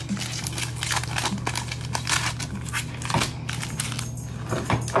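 Plastic trading-card pack wrappers crinkling and tearing as packs are opened and handled, a run of quick irregular crackles.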